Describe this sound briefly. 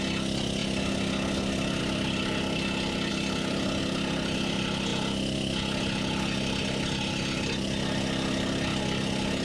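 Angle grinder with a flap wheel running steadily against rusty steel plate.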